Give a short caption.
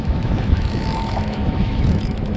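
Wind buffeting the microphone in a steady rumble.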